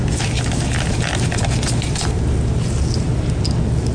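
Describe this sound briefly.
Scattered small clicks and taps of tiny laptop screws and a screwdriver being handled around the open chassis of a laptop, over a steady low hum.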